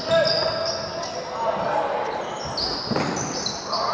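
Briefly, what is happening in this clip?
Basketball game on a hardwood gym court: the ball bouncing repeatedly while voices call out, echoing in the large hall.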